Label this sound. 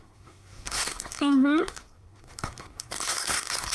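plastic packaging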